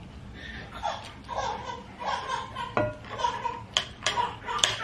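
A baby vocalizing in short, repeated pitched calls from about a second in, with a few sharp clinks of a fork on a plate in the second half.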